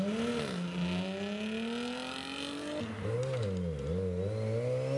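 A Jaguar F-Type coupé accelerating past, its engine pitch rising. About halfway through, a Mazda RX-7 (FD) with a 13B twin-turbo rotary engine takes over: it is blipped a couple of times, then accelerates away with its pitch climbing steadily.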